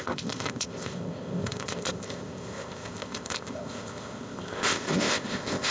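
Small hard objects clicking and jingling in a string of sharp clicks, then about a second and a half of rustling near the end, over a car engine idling in the cabin.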